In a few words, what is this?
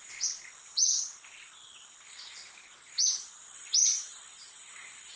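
bird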